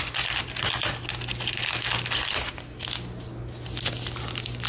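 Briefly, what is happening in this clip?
Plastic wrapper of a baseball card pack crinkling and tearing as the pack is opened, in three bursts of crackling separated by short pauses.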